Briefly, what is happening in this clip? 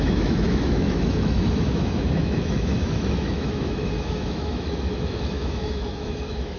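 Norfolk Southern freight train's cars rolling past close by: a steady heavy rumble of steel wheels on rail.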